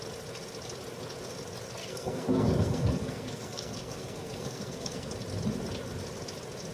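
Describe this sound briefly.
Steady rain with several rolls of thunder.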